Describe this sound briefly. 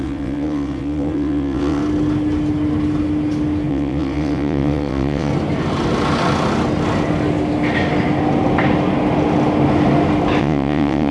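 Paris Métro MF77 train heard from inside the carriage, pulling away and gathering speed.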